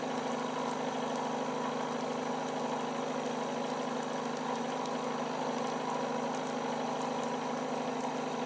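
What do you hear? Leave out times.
A 60 mm neutral-rake face mill on a light-duty milling machine taking a 2.5 mm deep facing cut across a steel block at 800 rpm: a steady machine hum with the cutter's cutting noise.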